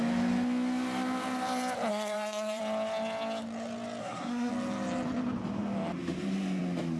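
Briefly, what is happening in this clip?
Rally car engines at full throttle, the note climbing and dropping over and over through gear changes and braking.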